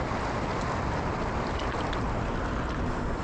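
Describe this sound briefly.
Steady rush of river current, with a few faint sharp clicks.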